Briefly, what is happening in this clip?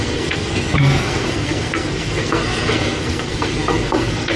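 Irregular small plastic clicks and ticks, about a dozen, spread unevenly, as a plastic bottle of Harpic descaling gel is squeezed and tipped to pour the gel out.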